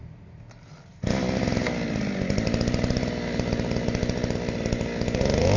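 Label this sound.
brush cutter engine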